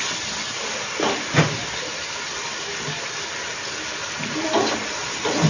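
Onions, tomatoes and green chillies frying in a large pot with a steady hiss, while a ladle stirs and scrapes through them, knocking against the pot about one and a half seconds in and again near the end.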